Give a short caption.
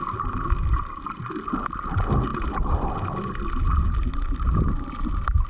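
Water sloshing and gurgling around a GoPro held underwater, with irregular low surges throughout.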